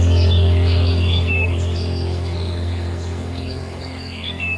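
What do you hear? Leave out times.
Small birds chirping in quick, overlapping calls over a steady low hum, the whole fading out gradually.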